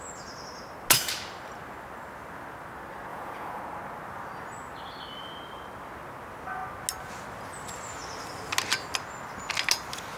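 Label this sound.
air rifle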